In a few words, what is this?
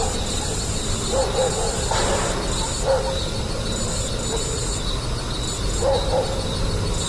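insects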